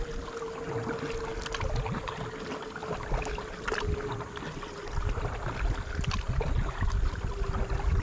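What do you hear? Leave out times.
Paddle strokes on calm water.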